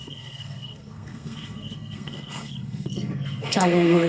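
A faint low hum with a pulsing high chirp, then about three and a half seconds in a Preethi electric mixer grinder starts: its motor runs with a loud, steady whine as it grinds soaked rice into flour.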